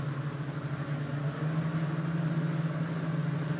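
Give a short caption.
Twin Yamaha 200 hp outboard motors running at speed in a steady drone, with the rush of the wake beneath.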